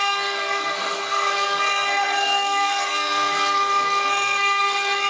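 A 4-axis CNC stone milling machine's spindle whines steadily while its cutter carves a stone figure under water coolant, a held high tone with a hiss of cutting noise.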